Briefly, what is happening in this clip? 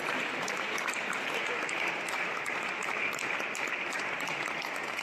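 A large crowd applauding steadily.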